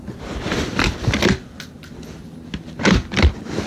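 Bolt of a bolt-action target rifle being worked between shots: a pair of sharp clicks about a second in, then another pair about three seconds in.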